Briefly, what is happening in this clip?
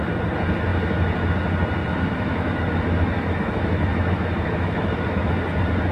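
A boat's engine running steadily, heard from on board: a constant low drone with a steady hum of several tones.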